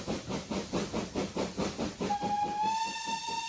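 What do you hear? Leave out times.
Steam locomotive working along at speed, its exhaust beating in a rapid, even rhythm, heard from a carriage window just behind the engine.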